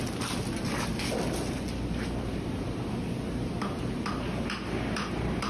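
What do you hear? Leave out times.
Yellow mallet striking the back of a knife blade to drive it through a bluefin tuna's collar behind the head.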